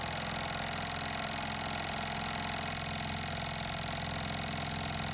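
Wilcox and Gibbs straw braid sewing machine running steadily at speed, stitching very fine 3.5 mm straw braid with an even, rapid chatter.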